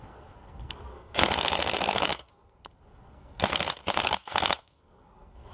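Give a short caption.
Battery-powered airsoft rifle (AEG) firing in bursts.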